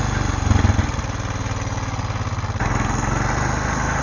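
Four-wheeler (ATV) engine running steadily under way, with a brief louder surge about a second in, picked up close by a wireless lavalier microphone worn by the rider.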